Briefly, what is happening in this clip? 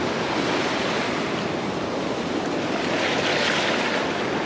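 Surf washing onto a beach in a steady wash of waves, with wind on the microphone.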